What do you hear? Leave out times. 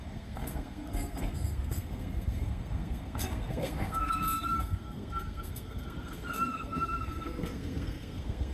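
Tram running on street track.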